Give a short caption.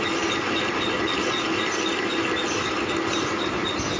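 Metal-turning lathe running steadily with a steel bar spinning in its chuck: an even machine hum with a fast, regular ticking over it.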